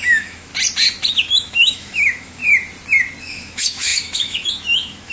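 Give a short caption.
A caged cucak ijo (green leafbird) singing vigorously and almost without pause: quick runs of short chirps that slide down in pitch, mixed with sharp high whistles and clicks, in phrases broken by brief gaps.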